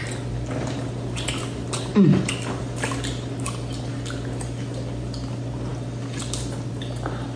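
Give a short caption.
Close-up chewing and biting of roasted chicken drumsticks: wet smacking and small clicks from mouths and fingers.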